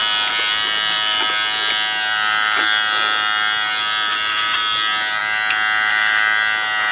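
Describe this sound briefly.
Handheld electric animal clippers buzzing steadily as they clip hair around a pony's muzzle.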